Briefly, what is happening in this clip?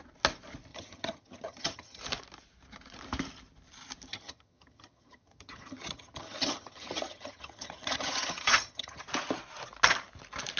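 A Lego set's cardboard box being opened by hand: scattered clicks and taps as the flap is worked loose.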